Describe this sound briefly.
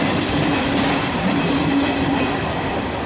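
Regional passenger train hauled by a Trenitalia E464 electric locomotive rolling past.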